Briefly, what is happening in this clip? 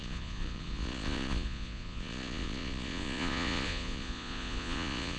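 Honda CRF250R dirt bike's single-cylinder four-stroke engine being ridden hard.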